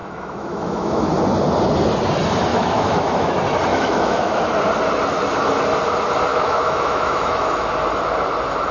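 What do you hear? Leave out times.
Electric-hauled passenger train passing at speed on curved track.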